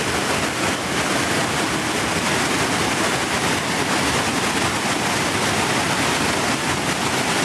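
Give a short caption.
Waterfall cascading down rock ledges into a pool: a loud, steady rush of falling water.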